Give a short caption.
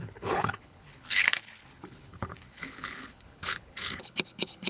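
Kitchen knife chopping onion, celery and carrot on a wooden cutting board: runs of quick, sharp chops with short pauses between.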